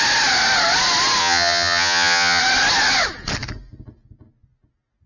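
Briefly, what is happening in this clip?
GEPRC CineLog35 cinewhoop's brushless motors and propellers whining, the pitch wavering with throttle.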